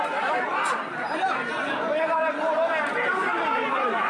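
Crowd chatter: many voices talking over one another at once, with no single clear speaker.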